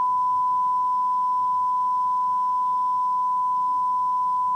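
Pure 1 kHz sine-wave test tone played back from the computer through its speakers. It starts suddenly and holds one unchanging pitch and loudness, a steady-state signal.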